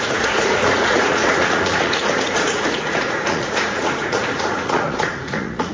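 Audience applauding: dense, steady clapping that tapers off near the end.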